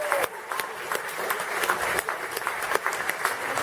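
Audience applauding with dense clapping. A held voice note dies away about half a second in.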